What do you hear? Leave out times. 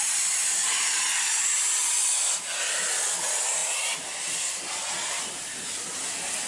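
Steam locomotive BFD 3, a Swiss HG 3/4 rack-and-adhesion engine, hissing loudly as steam blasts out around its cylinders, a steady rush with a few short dips.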